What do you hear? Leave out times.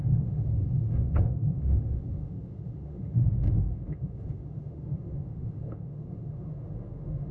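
Low rumble of a car driving along a street, heard from inside the cabin, with a few light knocks or rattles scattered through it.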